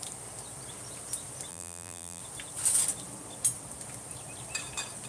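Shrimp fritters deep-frying in hot oil in a frying pan: a steady sizzle, with a few sharp clicks of a metal spoon against the pan and a short louder burst about two and a half seconds in.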